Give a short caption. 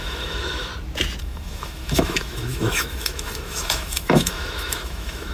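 Hands handling a plastic and card model building while pressing wires and electrical tape down inside it: scattered light clicks, taps and rustles.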